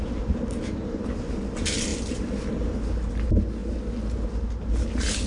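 Handling noises: two short rustles and a single sharp low thump about three seconds in, over a steady low rumble.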